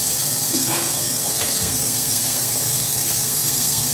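Bathroom sink faucet left running, a steady stream of water splashing into the basin with an even hiss.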